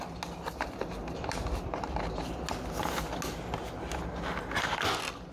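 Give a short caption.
Small cardboard box being handled and opened.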